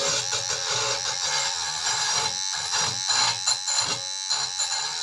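Parkside PMBSA 20-Li A1 rotary multi-grinder running at its low speed with a small wire brush, scraping against a steel profile in uneven bursts over a steady motor whine. The tool does not stall under the load.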